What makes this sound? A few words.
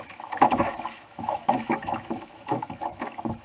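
kayak hull splash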